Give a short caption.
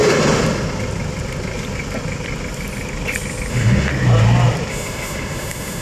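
4x4 engine revving hard while driving through deep mud.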